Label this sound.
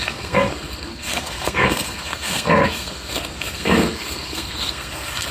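livestock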